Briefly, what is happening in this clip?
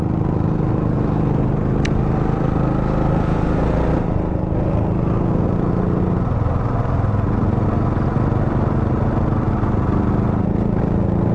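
Motor vehicle engine running steadily while driving, its note shifting a few times.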